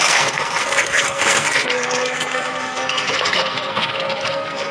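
Small open-sided three-wheeler running along a road, its motor giving a steady hum under a rapid rattle of the body, with a couple of louder jolts in the first second and a half.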